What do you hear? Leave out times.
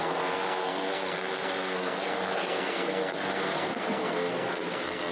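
Several sand track racing solo motorcycles with single-cylinder engines running flat out around the oval.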